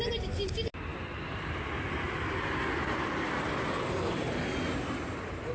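Voices for about a second, then after a sudden cut a car drives past, its engine and tyre noise swelling to a peak around three and a half seconds in and then fading away.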